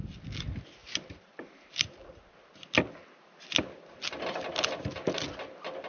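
Chef's knife cutting broccoli on a wooden cutting board: a series of separate sharp knocks as the blade strikes the board, roughly one a second.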